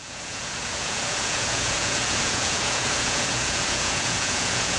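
A steady rushing noise fades in over the first second, then holds level and even, with no rhythm or tones.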